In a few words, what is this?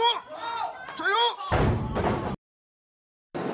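barbell drop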